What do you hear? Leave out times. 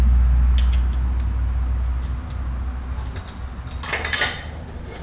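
Light metallic clicks and clinks as an Allen key works the bolts out of a motorcycle's aluminium sprocket cover.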